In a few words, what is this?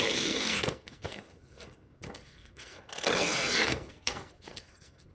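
scissors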